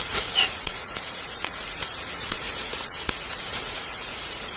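A string of short, sharp clicks, roughly one a second, over a steady hiss, with a couple of faint chirps between them.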